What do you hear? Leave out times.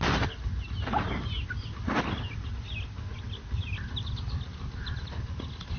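Chickens.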